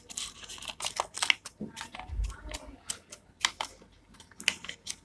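Painted paper being folded and creased by hand: irregular crisp crackles and clicks of the paper, with a dull low bump about two and a half seconds in.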